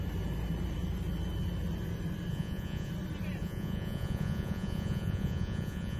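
Helicopter cabin noise in flight: the engine and rotor drone steadily and loudly, with a constant high whine on top.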